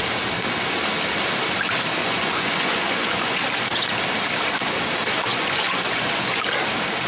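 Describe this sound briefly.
Water trickling and running steadily.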